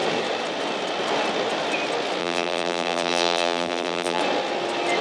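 Steady din of a busy exhibition hall, with radio-controlled model trucks running.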